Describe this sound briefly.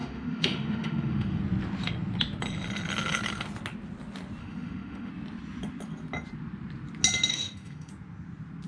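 A claw hammer strikes a small piece of a broken Bluetooth speaker on a concrete floor.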